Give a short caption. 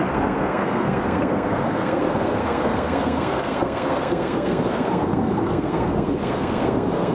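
Thunder rumbling over steady rain.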